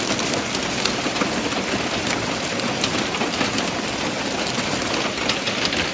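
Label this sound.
rain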